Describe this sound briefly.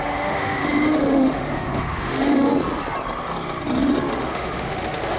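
Dirt bike engine revving up and backing off again and again as the throttle is opened and closed over the jumps, its pitch climbing with each burst.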